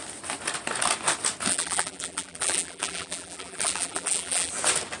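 Wrapping paper being torn and crinkled as a gift is unwrapped, in quick irregular crackles and rips.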